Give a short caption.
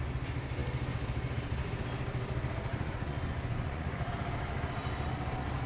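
Steady low background rumble with no distinct knocks or cracks standing out.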